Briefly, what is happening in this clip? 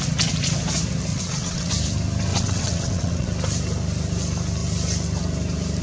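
Steady low motor hum, with faint scattered high clicks and ticks above it.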